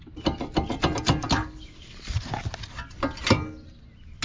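Metal clicks and knocks as a rusty front brake caliper is worked loose and lifted off the rotor after its bolts have been removed.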